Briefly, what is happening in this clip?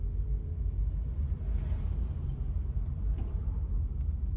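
Car driving along a road: a low, steady rumble of engine and tyre noise that grows gradually louder as the car gathers speed.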